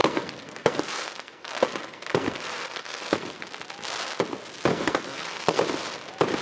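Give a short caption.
Professional fireworks display: aerial shells bursting in rapid succession, with crackling from glittering stars between the bangs.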